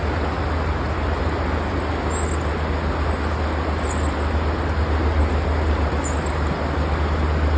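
Creek water rushing steadily over a shallow rocky riffle, with a low rumble underneath. Three brief high chirps, likely a small bird, come about two, four and six seconds in.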